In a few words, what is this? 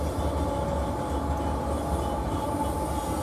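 freight train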